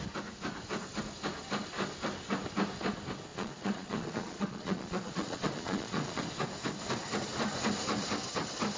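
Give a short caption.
Steam locomotive pulling away with a train.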